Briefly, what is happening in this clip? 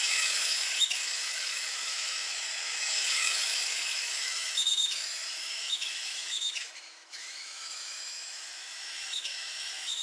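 Whine of a Tamiya TT-01 RC car's Light-Tune electric motor and drivetrain as it laps, the pitch rising and falling as the car speeds up and slows, with a few small ticks.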